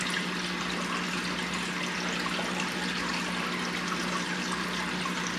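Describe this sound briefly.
Aquarium water bubbling and trickling without a break from the tank's air stream and filter, over a steady low hum.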